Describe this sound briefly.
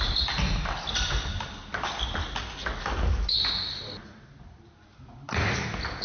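Table tennis rallies: the celluloid-type ball clicking back and forth off the bats and the table at a quick, irregular rhythm.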